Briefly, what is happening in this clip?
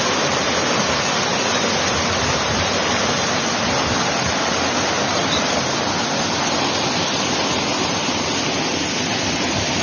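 Shallow mountain river rushing over boulders and small cascades, a steady rush of water.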